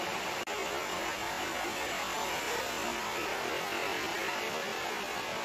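Steady background hum and hiss, even throughout, with a brief dropout about two-thirds of a second in.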